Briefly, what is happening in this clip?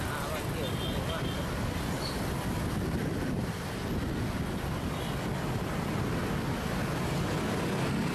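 Steady road and traffic noise heard from a moving motorcycle in city traffic.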